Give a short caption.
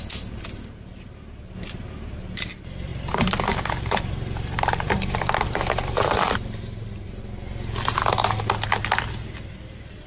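A car tyre slowly rolling over things on concrete and crushing them, with the car's engine humming low underneath. Sunflower seed shells give a long crackle as they split, and a wire-mesh kitchen strainer being flattened gives sharp clicks and crunches.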